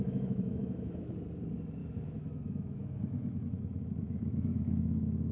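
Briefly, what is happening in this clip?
Ducati Streetfighter V4's 1103 cc V4 engine running under way at low to moderate revs.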